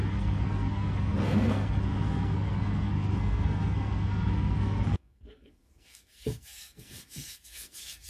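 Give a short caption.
Table-mounted router with a chamfer bit running steadily while chamfering the edge of an end-grain cutting board.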